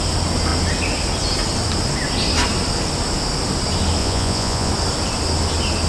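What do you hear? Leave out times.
Steady outdoor insect chorus, a continuous high drone, with scattered short chirps and a low rumble underneath.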